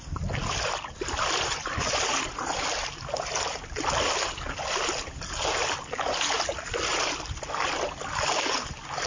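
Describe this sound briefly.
Shallow seawater sloshing and splashing in a rapid, uneven run of small surges, with low gusts of wind buffeting the microphone now and then.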